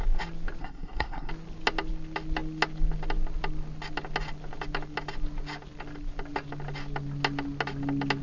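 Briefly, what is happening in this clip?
Rapid small clicks and scrapes of hands screwing a spark plug, coated with anti-seize, into a small engine.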